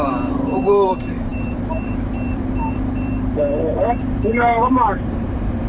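Heavy truck's diesel engine running steadily at highway speed, heard inside the cab with road rumble. A faint, quick run of high beeps sounds through the middle.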